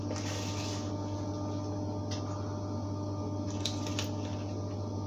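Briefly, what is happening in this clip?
Steady low electrical hum, with a few faint, short soft rustles scattered through it.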